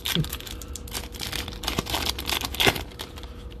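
A 2021 Topps Chrome Update trading-card pack's wrapper being torn open and crinkled by hand, an irregular crackling that goes on throughout.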